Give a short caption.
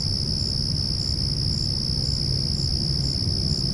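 Night insect chorus of crickets.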